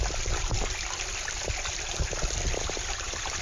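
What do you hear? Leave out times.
Water running and trickling over rock in a wet mountain gully: a steady rushing with many small knocks and low thumps on top.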